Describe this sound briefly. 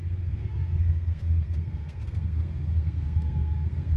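Steady low rumble inside the cabin of a Boeing 787-8 rolling out on the runway after touchdown, with the spoilers raised, and a faint steady whine.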